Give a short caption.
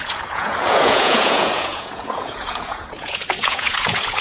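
Water splashing and sloshing at the side of a small skiff, in several louder rushes, with scattered knocks and clicks of handling in the boat.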